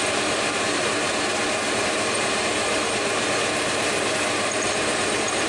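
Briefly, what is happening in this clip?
Metal lathe running steadily with a constant machine whine while an 8 mm twist drill, fed from the tailstock, bores into the spinning aluminium stock.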